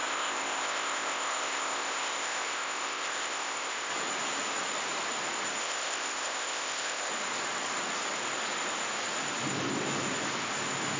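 Steady hiss of rain with a continuous high insect trill over it. A faint low rumble comes in about nine and a half seconds in.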